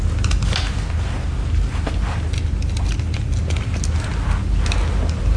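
Tense room tone: a steady low hum with scattered soft clicks and rustles of small movements, the sharpest click about half a second in.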